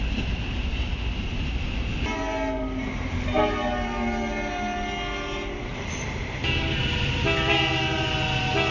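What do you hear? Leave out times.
Freight diesel locomotive horns: a short blast, a longer one.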